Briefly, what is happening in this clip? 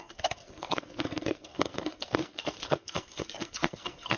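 A person biting and chewing a crisp, sugar-coated fried tartary buckwheat pastry close to the microphone: continuous dense crunching and crackling.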